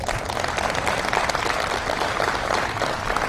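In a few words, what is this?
audience applause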